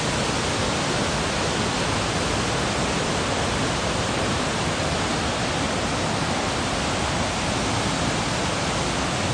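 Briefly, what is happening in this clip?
Waterfall in full spate: a loud, steady rush of falling and churning whitewater.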